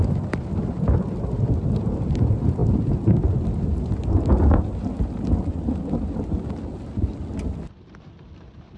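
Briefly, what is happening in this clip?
Thunderstorm.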